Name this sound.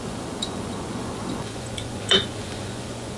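coffee server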